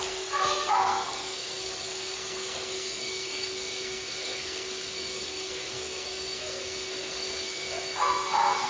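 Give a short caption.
Steady hum and whoosh of an electric motor, like a fan or blower.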